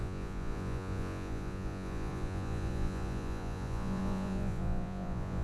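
Motorcycle being ridden, heard from the rider's own camera: a steady rush of engine and road noise, with a steady engine note standing out in the second half and dropping slightly about four and a half seconds in.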